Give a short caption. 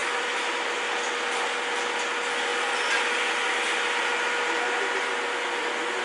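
Steam train standing at a platform.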